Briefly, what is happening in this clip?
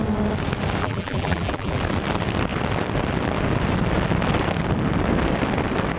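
Multicopter drone's motors and propellers humming steadily, picked up close by its onboard camera, with wind rushing over the microphone.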